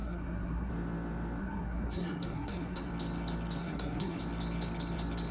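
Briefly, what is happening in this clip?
Model horizontal steam engine with a flyball governor running, its cylinder exhausting in short, even hissing puffs. After a puff or two there is a short gap.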